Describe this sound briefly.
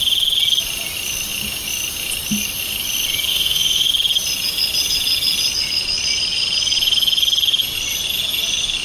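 Night insect chorus of crickets.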